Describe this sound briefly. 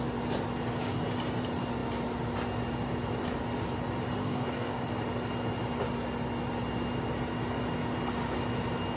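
Grapple truck's diesel engine idling.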